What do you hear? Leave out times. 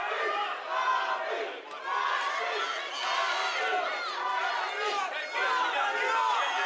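Crowd of spectators shouting at a cage fight, many voices overlapping and yelling at once.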